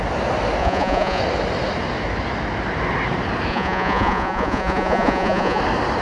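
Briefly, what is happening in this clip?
Heavy road traffic passing on a busy main road: a continuous hiss of tyres and engines that swells and eases as vehicles go by.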